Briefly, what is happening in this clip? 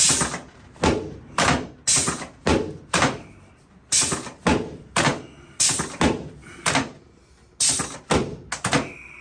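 A chiropractor's stacked hands thrusting down on a patient's lower back on a padded chiropractic table, a sharp thunk with each thrust.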